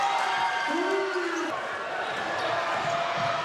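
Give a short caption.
Basketball game in a large gym: the ball bouncing on the hardwood court among voices shouting from the players and crowd.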